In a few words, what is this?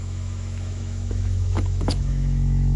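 subwoofer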